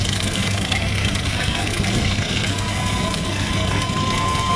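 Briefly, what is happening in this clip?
Inboard engine of an antique wooden runabout idling with a steady low hum as the boat motors slowly through the harbor.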